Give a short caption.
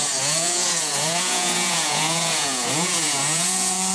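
Two-stroke chainsaw cutting into wood, the engine revving up and falling back over and over as the chain bites in and lifts out, with a hiss of cutting over the top.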